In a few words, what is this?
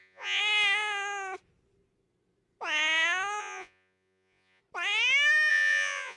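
cat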